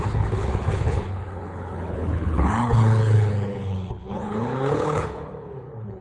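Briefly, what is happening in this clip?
BMW M5 F90's twin-turbo V8, fitted with a valvetronic catback exhaust and catless downpipes, accelerating hard several times, its pitch climbing and falling with each pull. Several sharp cracks come off the exhaust between the pulls.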